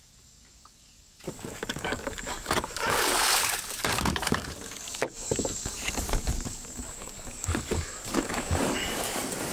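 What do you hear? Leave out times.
Bow-mounted trolling motor being lifted out of the water and stowed: water splashing and running off the motor and propeller, with knocks and clunks from the mount and handling.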